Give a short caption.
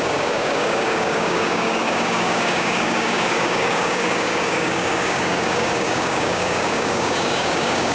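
Diesel tractor engines running as tractors drive past one after another, mixed with passing car traffic, giving a steady engine hum.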